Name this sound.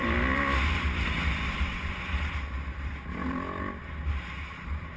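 dirt bike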